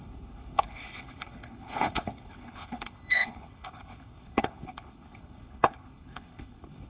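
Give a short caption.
Scattered sharp clicks and taps of multimeter probes and the meter being handled against a scanner's flat ribbon cable contacts.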